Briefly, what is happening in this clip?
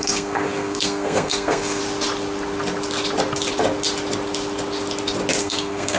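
Irregular small clicks and crackles of a knife blade working under dried piped icing and the thin plastic sheet it is being lifted from, over a steady hum.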